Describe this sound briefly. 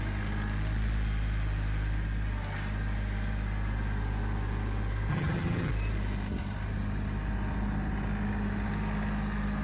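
Kioti CK3510 SE compact tractor's three-cylinder diesel engine running steadily at working speed. It drives a rear-mounted Bush Hog RT72G rotary tiller through the PTO while the tiller churns the soil.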